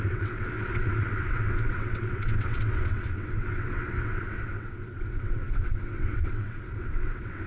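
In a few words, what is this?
skiing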